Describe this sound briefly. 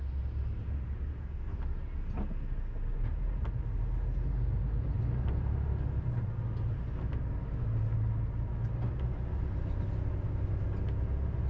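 Truck's engine and tyres droning steadily, heard from inside the cab on the move, with a few faint ticks.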